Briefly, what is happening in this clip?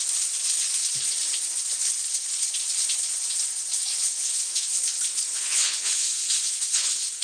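Water spraying steadily from a showerhead and splashing onto a concrete shower floor, an even hiss throughout.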